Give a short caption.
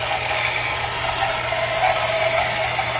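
Battery-powered 1968 Ideal Motorific Boaterific toy outboard motor running steadily, its small electric motor spinning the propeller to drive the toy boat through the water, with a few faint clicks.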